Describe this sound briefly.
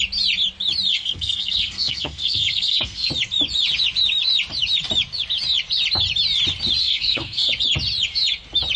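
Chicks peeping continuously: a rapid stream of short, high-pitched, falling cheeps, with occasional low clucks from hens beneath.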